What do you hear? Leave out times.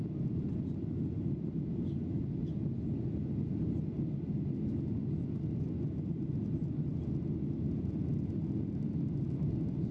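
Steady low cabin noise inside a Boeing 737-800 climbing out after takeoff: its CFM56 engines and the airflow, heard from a window seat over the wing.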